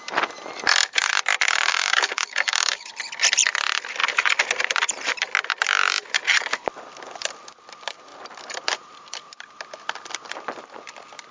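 Roof carpentry: a quick run of scrapes, knocks and clatters from wooden roof boards being handled over the rafters, busiest in the first half. After that come sparse ticks over a faint steady high whine.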